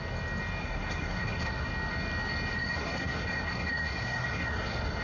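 Grade-crossing warning bell ringing steadily, its high ringing tone carrying over a constant low rumble.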